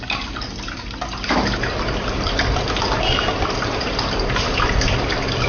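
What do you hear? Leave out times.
Small cement tabletop waterfall fountain running.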